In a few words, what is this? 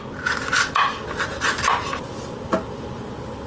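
kitchen knife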